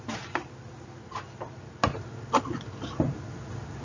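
Room noise: a few faint, scattered clicks and knocks over a steady low hum.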